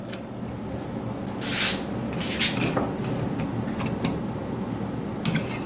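A knife slicing along a ribbonfish's backbone on a cutting board while filleting: soft scraping strokes and small clicks, with a louder scrape about two seconds in.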